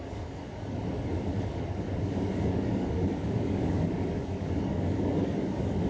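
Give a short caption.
Running noise heard inside a moving electric train car.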